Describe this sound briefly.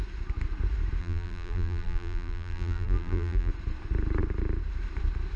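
Steady wind rush and road noise of a car driving along, picked up by a camera mounted on its hood, with a heavy low rumble throughout.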